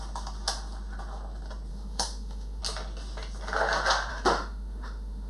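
Hand-handling clicks of small metal screws and a small parts box: a few separate sharp clicks, with a short rustling clatter about three and a half seconds in.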